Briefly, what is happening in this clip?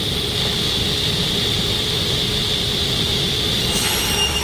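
Table saw running steadily, its sound shifting a few times as a walnut workpiece held in a sled fixture is fed through the blade.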